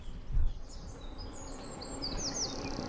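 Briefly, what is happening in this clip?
Small songbirds chirping and singing in many short, high calls.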